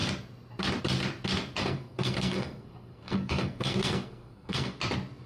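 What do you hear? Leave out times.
Red portable manual typewriter being typed on.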